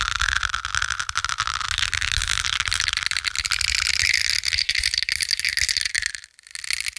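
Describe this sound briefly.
Sound-installation soundscape built from recordings of seashells and pebbles being handled: a dense rattling, scraping clatter.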